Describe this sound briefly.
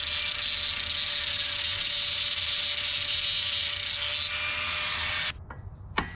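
Angle grinder grinding the edge of a steel shovel blade.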